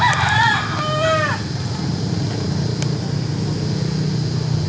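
A rooster crowing once, a pitched call of about a second and a half at the start that ends in a drawn-out falling note, over a steady low rumble.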